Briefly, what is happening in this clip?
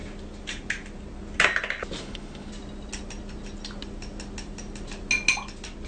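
An egg being beaten in a small glass bowl.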